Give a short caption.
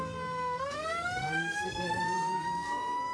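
A siren wailing.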